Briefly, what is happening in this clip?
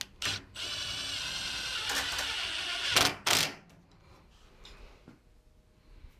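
Milwaukee cordless impact driver driving 3-inch construction screws into 2x4 framing.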